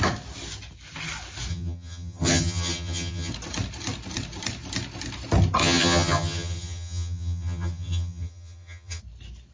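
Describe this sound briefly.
Table-mounted sewing machine stitching a seam through raincoat fabric in several runs of fast, even stitching that start and stop, with sharp clicks in between.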